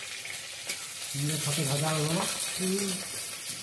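Sliced onions sizzling in hot oil in a metal karahi as a steel spatula stirs and scrapes the pan. The sizzle grows louder about a second in, and a low drawn-out call sounds over it in the middle, with a shorter one a second later.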